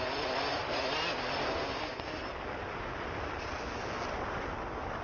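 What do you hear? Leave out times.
Suzuki RM125 two-stroke single-cylinder dirt bike engine running under throttle while riding, mixed with heavy wind buffeting on the helmet-mounted camera.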